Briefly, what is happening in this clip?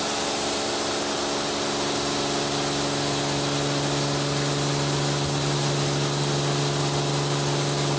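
Stargate S6 automatic rollover car wash running: a steady hiss of water spray over the machine's steady electric hum.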